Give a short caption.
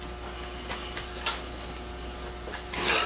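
Scattered light clicks and taps of a steel plane blade and a metal squaring jig being handled on a grinder's tool rest.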